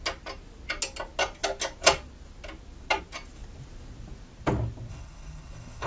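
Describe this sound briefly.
Hand assembly of a homemade 2x72 belt grinder's tension and tracking arm.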